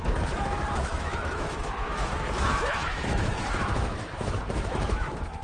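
Chaotic action-scene soundtrack: a dense run of gunfire and crashes, with people screaming and shrieking over it.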